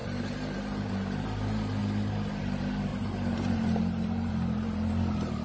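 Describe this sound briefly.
Motorcycle engine running as the bike rides a rough gravel road.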